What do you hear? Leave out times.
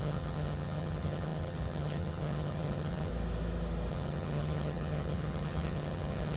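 Bobcat skid-steer loader's diesel engine running steadily close by.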